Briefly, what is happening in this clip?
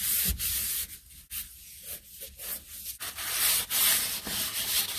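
A cloth rag scrubbing and wiping grimy metal under an old car's dashboard, in stretches of rubbing noise with quieter handling sounds between.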